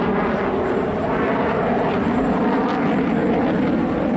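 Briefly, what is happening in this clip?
F-16A Block 15 fighter jet flying past during a display, its single turbofan engine giving a loud, steady jet noise throughout.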